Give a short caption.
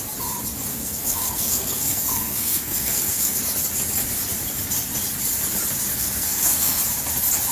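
A large bat colony squeaking inside a rock-crevice cave: a constant, dense chorus of many high-pitched squeaks.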